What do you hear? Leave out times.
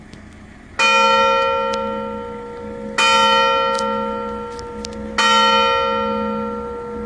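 A single church bell tolling slowly.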